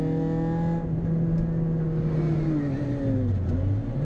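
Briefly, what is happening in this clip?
Citroën Saxo VTS's 1.6-litre 16-valve four-cylinder engine heard from inside the cabin, holding steady revs.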